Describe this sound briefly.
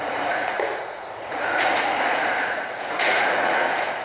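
Footsteps and gear rustling as an airsoft player moves across a hard floor, in rough scuffing stretches.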